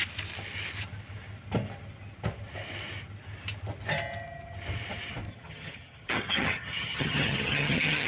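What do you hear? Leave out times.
Mechanical clattering and rattling from a JCB 3DX backhoe loader.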